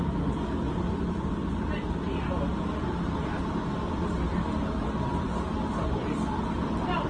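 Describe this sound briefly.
Seattle-Tacoma Airport's automated underground train running, heard from inside the car as a steady rumble with a constant hum, and faint passenger voices now and then.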